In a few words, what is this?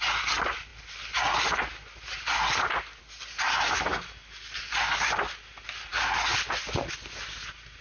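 book pages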